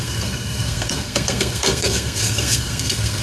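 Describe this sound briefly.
Plastic Bondo spreader scraping and tapping as body filler is worked on a board.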